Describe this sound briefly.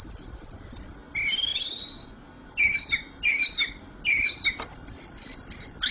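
Cucak ijo (green leafbird) singing vigorously. It gives a long, varied run of sharp chirps, rapid trills and clear whistles.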